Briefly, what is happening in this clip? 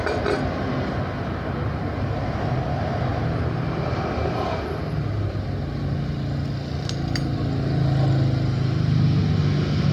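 Angle grinder cutting through the steel shell of a refrigerator compressor.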